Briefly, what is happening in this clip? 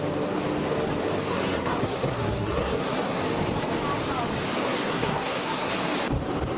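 Open tour boat running fast on a river: the rush of water from its wake and wind buffeting the microphone.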